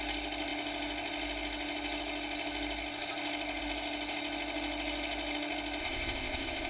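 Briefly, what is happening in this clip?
John Deere tractor's diesel engine running steadily at a constant speed, with a strong even hum.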